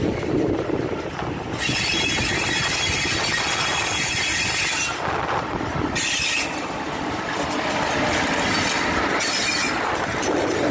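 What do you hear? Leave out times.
A freight train of tank wagons hauled by two electric locomotives passes close by, its wheels rumbling and clicking over the rail joints and points.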